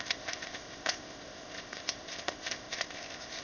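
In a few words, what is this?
foil sachet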